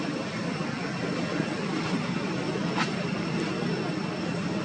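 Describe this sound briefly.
Steady outdoor background hum.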